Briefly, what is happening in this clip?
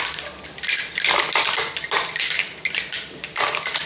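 Lace bobbins clicking and clattering against one another in quick, irregular runs as pairs are worked and pulled taut on a bobbin-lace pillow.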